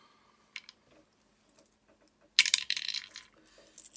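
Metal coins clinking: a couple of light taps about a second in, then a loud jangle of coins knocking together for about a second near the end as a handful is picked up.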